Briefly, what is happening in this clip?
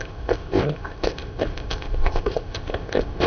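Hands working wet pond mud.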